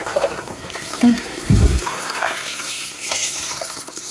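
Lake water sloshing and lapping around wading legs as someone wades, with a low thump about two seconds in.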